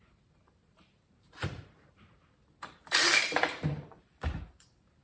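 Tools being handled on a workbench: a few dull thunks and a brief clattering knock about three seconds in, with no motor running.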